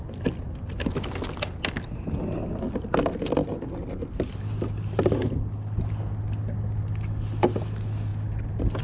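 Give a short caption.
Wind rumble and water sounds around a fishing kayak, with scattered knocks and clicks.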